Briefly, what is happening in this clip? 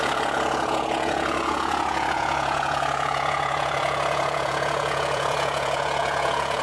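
6.7 Cummins straight-six turbodiesel idling steadily, its BorgWarner S369SXE turbo fitted with a T51R-modified compressor cover that is meant to make it whistle.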